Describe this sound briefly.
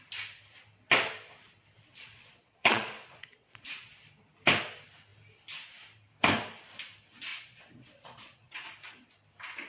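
A large decorated gourd being beaten by hand as a drum.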